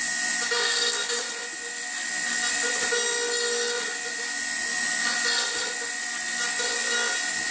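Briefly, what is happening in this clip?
Router on a pantograph running at speed with a steady high whine, its bit cutting into a square wooden blank.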